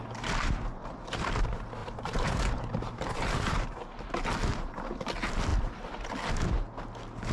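Snowshoes crunching and compressing fresh powder snow in a steady walking rhythm, about one step a second.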